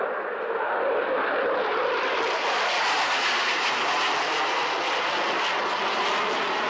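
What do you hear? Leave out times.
Fast military jet flying overhead.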